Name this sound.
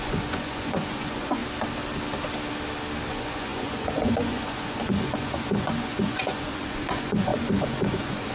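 heat shield panel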